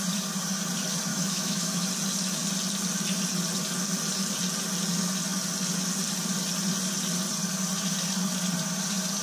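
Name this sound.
water tap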